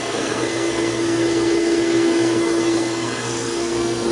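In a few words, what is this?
vacuum cleaner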